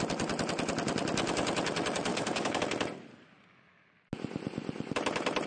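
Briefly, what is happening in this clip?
M240 belt-fed 7.62 mm machine-gun fire.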